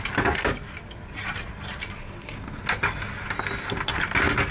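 Handling noise from work on an opened CRT TV chassis: a few sharp clicks and light metallic clinks, several close together near the start, one about three seconds in, and the loudest group near the end.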